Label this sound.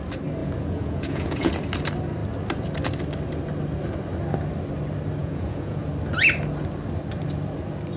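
cockatiel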